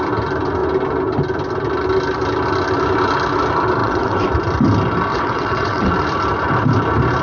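Small engine running steadily, with a few short clunks about halfway through and near the end.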